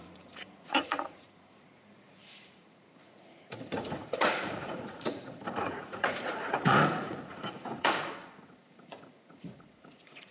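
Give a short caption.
Metal palette knives and other painting tools being handled at a work table: scattered clicks, taps and scrapes.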